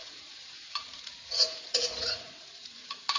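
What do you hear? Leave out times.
Steel spoon scraping and stirring crumbled scrambled egg in a steel wok, each stroke ringing briefly off the metal, over a light sizzle of frying.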